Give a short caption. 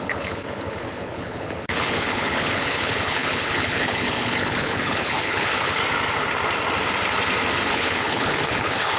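Fish pieces sizzling as they deep-fry in hot oil in a kadhai.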